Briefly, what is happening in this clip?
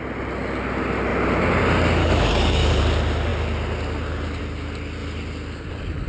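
A car passing at road speed on a wet road.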